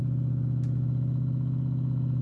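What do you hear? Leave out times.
Land Rover Discovery's V8 engine with a tuned camshaft, running loud at steady, held revs under load as the vehicle crawls up a steep slope.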